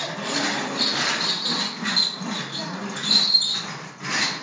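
Plastic toy dump truck pushed along a hard floor, its wheels rolling and scraping in a continuous noise with a few short high squeaks.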